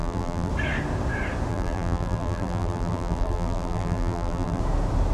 Crows and other birds speak to each other in the reverberant place. Their voices woke me up. It is cloudy. One of the crows fly by near my recording spot. There is a noise of the huge twenty lane highway (Leningradsky Prospekt) on the background. Trees have no leafs yet, so you can clearly hear the traffic that circa 700 meters away from the recording spot.
Recorded on Zoom H5 built-in X/Y stereo microphone by hand.
25 March 2019, 06:00